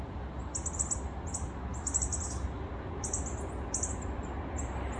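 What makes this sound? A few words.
bird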